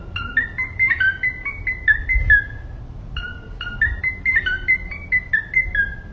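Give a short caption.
Cockatiel whistling a tune: two runs of short, clear notes stepping up and down in pitch.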